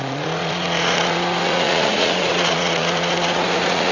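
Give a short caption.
Caterham sports car engine running hard on track. Its pitch climbs steadily and drops back at each of several upshifts.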